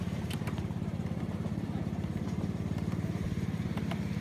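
Small engine of a ride-on miniature railway locomotive running steadily, with a fast, even putter as the train moves along the track. A few light clicks sound over it.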